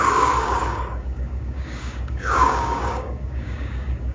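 A person breathing heavily and audibly, a deep breath about every two seconds, each lasting under a second.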